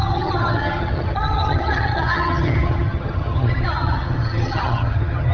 Protest against the government, A noncommissioned officer's death, More than 200,000 people live events, Sony PCM D50 + Soundman OKM II